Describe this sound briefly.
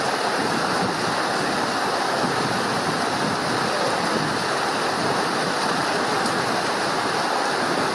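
Stream rushing and splashing over rocks as a small white-water cascade, a steady, unbroken rush of water.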